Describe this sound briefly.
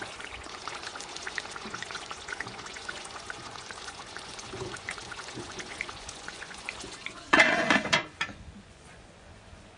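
Chopped tomatoes frying and sizzling in oil in a cast-iron kazan, stirred with a wooden spatula, with scattered sharp knocks against the pot.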